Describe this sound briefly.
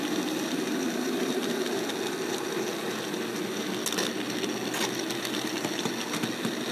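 Steady whirring hum of a model train's electric motor and wheels running on the rails, picked up from a camera riding on the train.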